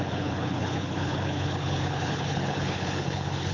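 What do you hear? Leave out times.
Three KiwiRail DC-class diesel-electric locomotives working hard as they haul a container freight up the bank.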